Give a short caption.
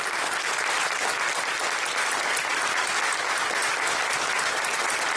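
Audience applauding, a long steady round of clapping.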